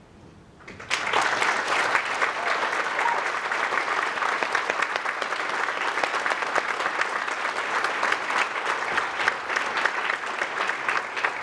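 Audience applause: quiet for about a second and a half, then clapping breaks out all at once and carries on steadily.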